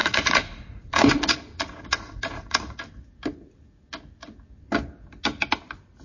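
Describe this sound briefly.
Irregular metallic clicks and clinks of steel parts inside a 1967 Gravely 430 transmission's clutch assembly as a long shaft through its centre is wiggled and worked by hand to free a stuck part. The clicks come in clusters with short pauses between them.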